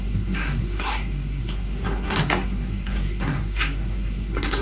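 Scattered small clicks of plastic LEGO bricks being handled and pressed together, irregular and about ten over the few seconds, over a faint steady hum.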